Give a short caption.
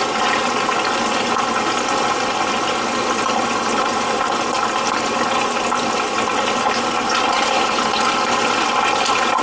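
Chicken pieces deep-frying in oil in a small frying pan: a steady, dense sizzle with many small crackling pops.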